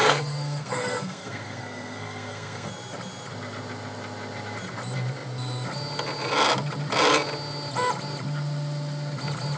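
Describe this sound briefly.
PrintRite DIY 3D printer printing, its stepper motors giving a steady whine that steps up and down in pitch as the print head's moves change. It gets briefly louder a few times.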